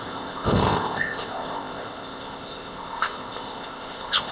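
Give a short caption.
Scattered small bird chirps and short calls over a steady high hiss.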